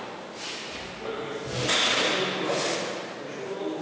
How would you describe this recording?
Longuenesse - Pas-de-Calais, Centre de Détention, Ambiance